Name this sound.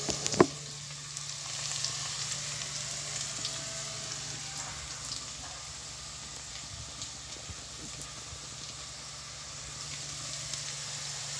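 sizzling food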